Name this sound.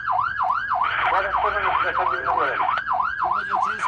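siren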